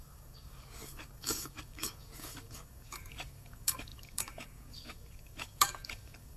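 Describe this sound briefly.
A person chewing and eating mouthfuls of miso soup with onion and American geranium leaves.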